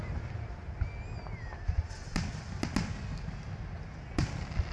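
Aerial fireworks shells bursting with sharp bangs over a steady low rumble: one bang about two and a half seconds in, a quick pair just before three seconds, and two more between four and five seconds.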